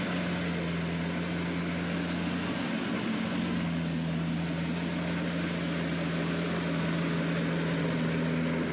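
Zoomlion FH100 Speedster rice combine harvester running while it cuts and threshes rice: a loud, steady machine drone.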